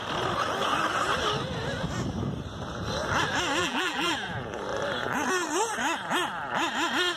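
Several small nitro RC buggy engines racing together, their high-pitched whine rising and falling quickly and over and over as the throttles open and close.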